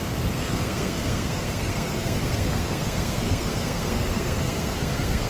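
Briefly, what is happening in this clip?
Waterfall and creek rapids.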